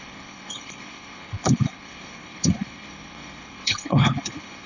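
A computer mouse clicking several times at irregular moments, short sharp clicks with a duller knock a little after three and a half seconds in.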